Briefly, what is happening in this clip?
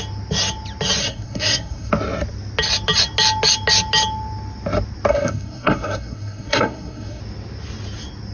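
A scraper rasps across the potter's wheel head in quick strokes, scraping off the wet clay. Scattered scrapes and knocks follow.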